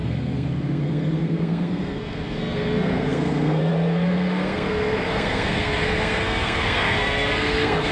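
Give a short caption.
V8 car engine and exhaust accelerating from a stop, its pitch climbing and dropping back at several upshifts, with wind rushing over the microphone.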